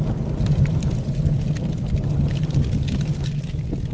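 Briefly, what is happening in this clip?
Fire from a mass of burning safety matches packed around a frying pan: a steady low rumble of flame with frequent sharp crackles.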